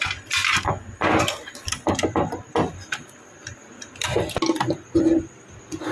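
Scattered small clicks and taps of a screwdriver and wire ends against a plastic screw terminal block as the wires are fastened to an air conditioner's control board.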